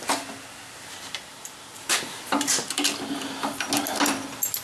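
Light metallic clicks, taps and scrapes of a drilled steel plate and drill-press vise being handled, most of them after about two seconds in. A faint low hum runs under the clicks for a second or two in the middle.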